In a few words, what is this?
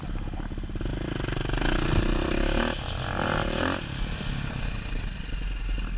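dirt bike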